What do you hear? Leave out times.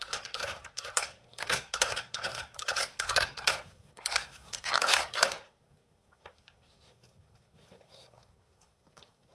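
A dog nosing at the Nina Ottosson Dog Hide N Slide, a plastic puzzle feeder, as it hunts for treats.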